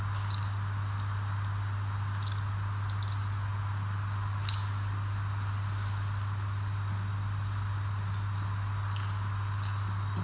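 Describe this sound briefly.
A person chewing a mouthful of rice and fish curry.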